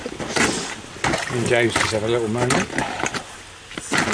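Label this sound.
ice chisel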